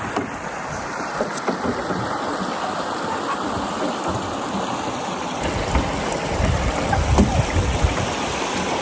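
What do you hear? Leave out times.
Water rushing and splashing around a canoe on the move, with a few light knocks against the hull.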